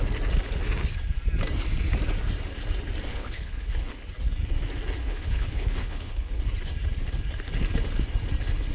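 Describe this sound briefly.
Wind buffeting the action camera's microphone as a downhill mountain bike runs fast over a dirt trail, with a constant low rumble of tyres and frame over the ground and a few sharper knocks from bumps.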